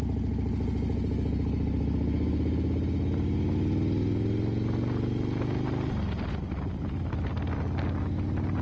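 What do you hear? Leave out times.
Harley-Davidson Dyna Super Glide Custom's S&S 107 cubic-inch V-twin, breathing through a Vance & Hines 2-into-1 exhaust, accelerating through the gears.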